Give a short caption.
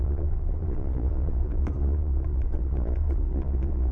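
Wind buffeting the microphone of a camera on a moving bicycle: a loud, steady low rumble.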